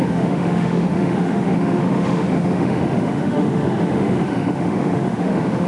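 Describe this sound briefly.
Car engine and road noise heard from inside the cabin while driving.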